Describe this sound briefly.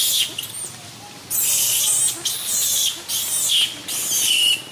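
Macaques giving a run of short, high-pitched squeals and squeaks, several ending in a falling squeak.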